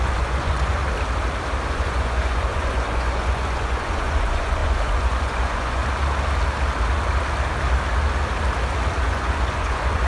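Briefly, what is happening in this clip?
River water flowing, an even rushing hiss with no breaks, over a steady low rumble.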